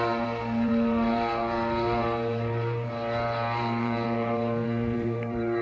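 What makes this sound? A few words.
model airplane engine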